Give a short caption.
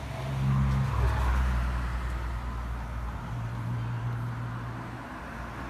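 Road traffic at a street intersection.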